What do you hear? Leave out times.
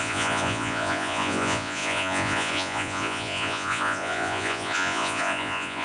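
Chicken curry bubbling as it simmers in an aluminium kadai on a gas burner, stirred with a metal ladle.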